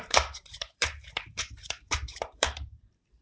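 A tarot deck being hand-shuffled: a quick, irregular run of soft card taps and slaps for about three seconds, then one more tap near the end as a card is laid down on the table.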